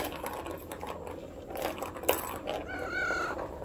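A cat batting at a plastic ball-in-track toy: irregular clicks and rattles of the ball and plastic under its paws. About three seconds in, the cat gives a short, high-pitched chirp.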